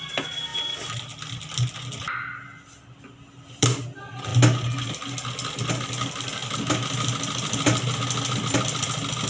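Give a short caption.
Black domestic sewing machine running steadily, its needle mechanism clattering in fast even ticks as it stitches fabric.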